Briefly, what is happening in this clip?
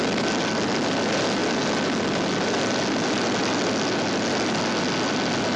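HeadsUpRC 480 Plus brushless electric motor and propeller running at steady cruise power, heard from a camera carried on the RC plane: a loud, even rushing drone with a steady high whine, mixed with wind over the microphone.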